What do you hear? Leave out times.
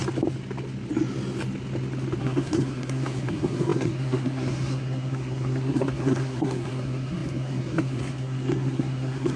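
A steady low hum runs throughout, with scattered light clicks and knocks over it.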